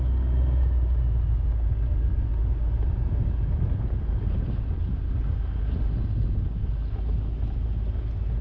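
Kawasaki Mule Pro-FXR side-by-side's three-cylinder engine running steadily as the vehicle drives along a rocky dirt trail, with wind rumbling on the microphone.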